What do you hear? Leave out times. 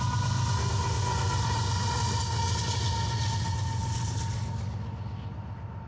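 Two BNSF diesel locomotives at the tail of a double-stack intermodal train passing close by.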